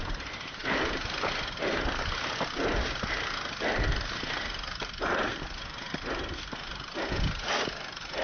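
Bike riding over a rough trail: irregular knocks and thumps over a steady rushing noise.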